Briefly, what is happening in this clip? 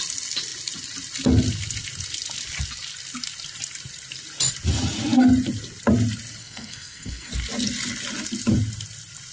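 Spice-coated boiled eggs sizzling in hot oil in a non-stick wok, a steady hiss.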